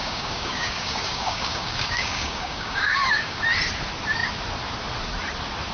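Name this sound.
animal call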